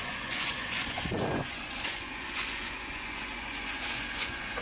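Steady low drone of the river ferry's engine, with kitchen handling noises over it: a few sharp clicks and one dull thump about one and a half seconds in.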